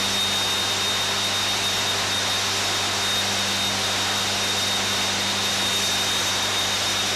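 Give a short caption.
Loud, steady industrial roar of a smelting furnace in operation while molten metal is tapped from it, with a constant low hum and a thin high whine running under it.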